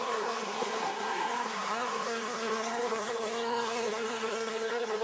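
Engines of several radio-controlled offshore racing boats running flat out together: a steady, high buzz of overlapping engine notes whose pitches drift up and down as the boats race and turn.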